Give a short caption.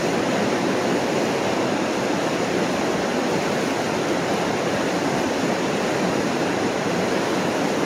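Mississippi River rapids rushing steadily over a rocky ledge: a continuous, even roar of white water that does not rise or fall.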